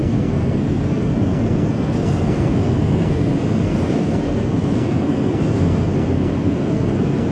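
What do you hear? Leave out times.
Cabin noise of an R160 subway car running at speed: a steady loud rumble of steel wheels on rail.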